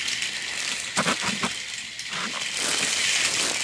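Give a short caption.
Battery-powered Thomas toy engine's motor and gears whirring steadily as it pulls two coaches around plastic track.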